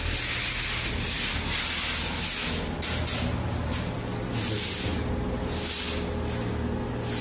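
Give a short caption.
Broom sweeping dust and grit across a marble floor.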